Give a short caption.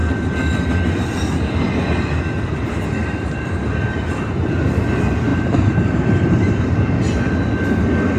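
Double-stack intermodal freight train's container well cars rolling past close by: a steady rumble of steel wheels on rail, with a thin high whine over it and the level swelling and easing a little as cars go by.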